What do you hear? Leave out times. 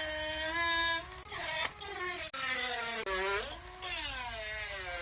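HOTO cordless lithium rotary tool with a cutting disc, running as a high-pitched whine while cutting into PVC pipe. The pitch sags and recovers as the disc bites.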